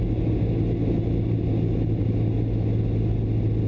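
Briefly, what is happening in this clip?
Small single-engine propeller plane's piston engine and propeller droning steadily, heard inside the cockpit during the landing approach.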